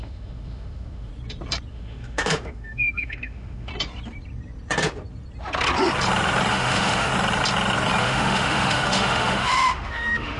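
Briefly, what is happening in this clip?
Steady low vehicle engine drone for a toy tractor and trailer, with sharp clicks and knocks as the toy parts are handled.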